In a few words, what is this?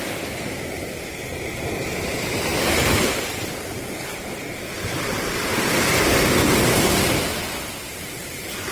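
ocean waves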